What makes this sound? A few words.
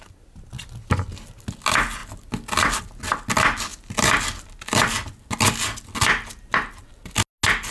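knife chopping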